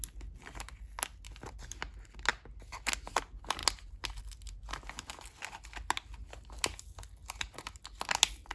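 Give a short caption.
Paper soap wrappers being torn open and unfolded by hand, crinkling and rustling in busy bursts.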